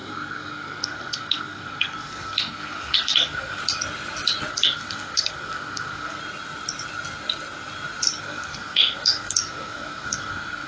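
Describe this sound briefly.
Fritter batter frying in oil in a pan.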